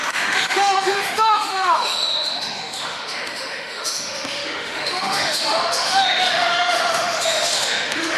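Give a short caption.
Live basketball game sound in a gym: a basketball dribbling on the hardwood floor with indistinct calls from players and spectators, all echoing in the large hall.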